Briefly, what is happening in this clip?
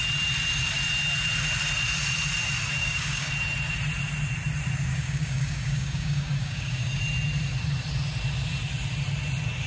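Swiss Air Force F/A-18 Hornet's twin General Electric F404 turbofan engines running: a steady low rumble under a high whine.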